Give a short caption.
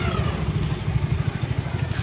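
Small commuter motorcycle engine running at low speed as it is ridden slowly round a tight circle, with a steady pulsing rumble.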